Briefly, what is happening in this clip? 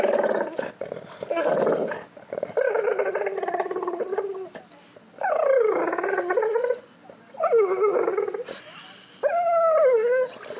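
Golden retriever whining in about a dozen drawn-out vocal bouts, several sliding down in pitch, wanting its ball.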